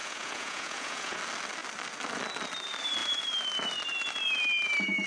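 Fireworks castle burning: a dense, steady crackle and fizz of sparks from spinning pyrotechnic wheels. A high whistle joins about two seconds in and slowly falls in pitch.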